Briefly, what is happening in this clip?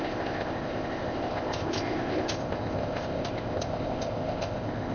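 Hand-cranked Champion 400 forge blower whirring steadily as it is cranked, forcing air into the coal fire.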